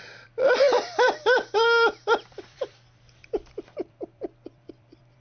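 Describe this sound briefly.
A man laughing hard in fits.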